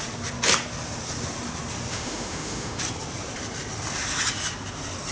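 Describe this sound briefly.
Toilet paper being unrolled from the roll, torn off and folded by hand: faint paper rustling with a few sharper snaps or rips.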